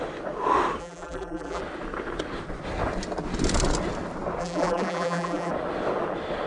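Fat bike rolling over a snowy, rocky singletrack: rough tyre and trail noise with the bike rattling over bumps, and wind on the microphone. A couple of louder knocks come about a second in and again a few seconds later.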